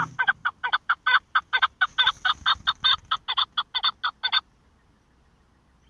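A chukar partridge calling: a rapid series of loud clucking notes, about five a second, that stops suddenly about four seconds in.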